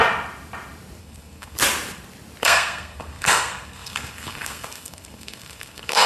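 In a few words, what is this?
slime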